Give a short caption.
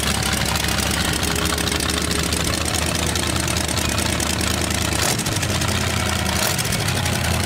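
Early-1960s Chevrolet 327 small-block V8, fed by three two-barrel carburettors, idling steadily and loudly.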